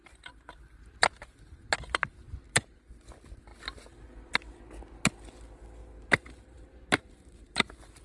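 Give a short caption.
Short-handled hand hoe repeatedly chopping into stony soil.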